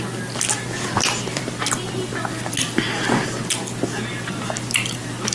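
A sandwich being chewed close to the microphone: quiet chewing with irregular sharp wet mouth clicks and smacks, about one every second.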